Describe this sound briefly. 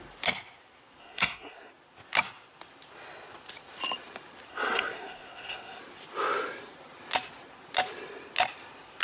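A steel chisel bar driven into rock: sharp metallic strikes in irregular runs of two to five, with pauses and softer scraping in between.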